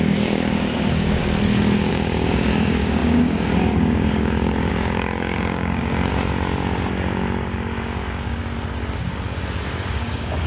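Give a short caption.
Road traffic: motor vehicles passing.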